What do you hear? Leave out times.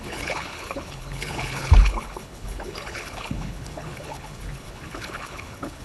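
Kayak paddle strokes.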